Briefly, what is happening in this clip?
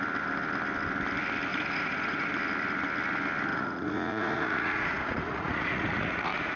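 Small engine of an RC off-road buggy running steadily with a high whine.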